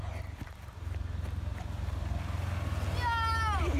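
Polaris side-by-side utility vehicle's engine running with a low pulsing rumble that grows louder as the camera reaches it. About three seconds in, a voice gives one long cry that falls in pitch.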